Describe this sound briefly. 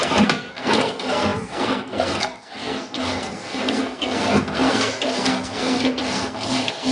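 Sheet-metal panel being rolled back and forth through an English wheel: a repeated rubbing, rasping sound as the wheels press and stretch the metal to raise a low area of the panel.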